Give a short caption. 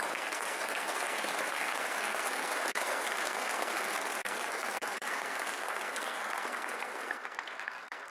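Audience applauding in a large hall.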